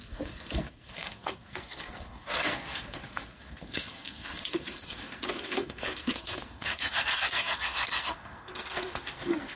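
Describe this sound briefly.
Irregular handling noises: scattered knocks, scrapes and rustles as plastic water containers and a plastic bag are moved about, with a few short bursts of hiss.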